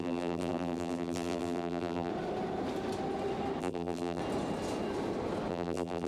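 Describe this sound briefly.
Subway train noise in a station: a train running with scattered clacks and brief high wheel squeals.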